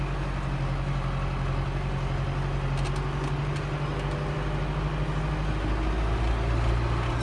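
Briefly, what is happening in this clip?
Tractor engine running steadily as the tractor drives along.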